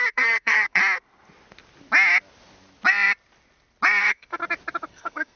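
Hand-held duck call blown by a hunter to draw in ducks circling the decoys: a quick run of about seven quacks, then three single quacks about a second apart, then a fast chatter of short notes near the end.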